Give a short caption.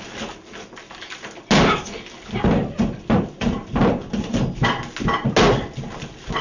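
A hammer striking a wallpapered wall again and again in an uneven run of blows, some hard and some lighter, knocking holes in the wall.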